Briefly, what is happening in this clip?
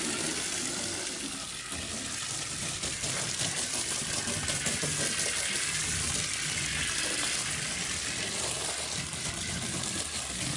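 Garden hose rinsing a car: an open stream of water splashing steadily onto the door panels and running off onto gravel.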